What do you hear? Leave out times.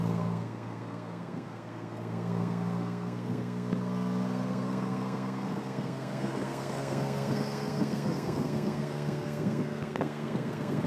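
Tuk tuk's small engine running under way, its steady note dipping and picking up again, over road and wind noise.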